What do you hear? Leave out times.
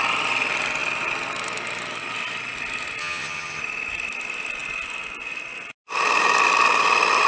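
Remote-controlled model tank's drive motors and gearing whining steadily as it drives, growing louder as it approaches.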